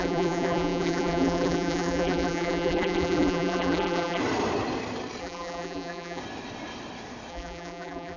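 Double-stack intermodal container train running past at about 50 mph: a dense rumble and rattle of wheels on rail with a thin high squeal. It fades from about four and a half seconds in as the last cars go away.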